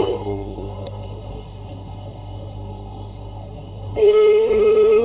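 A loud horn blast lasting about a second, then a second blast about four seconds later, with a steady low hum between.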